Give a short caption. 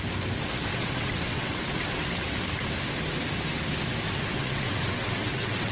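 Steady rain pouring onto wet pavement and puddles, an even hiss of splashing drops with faint ticks of single drops.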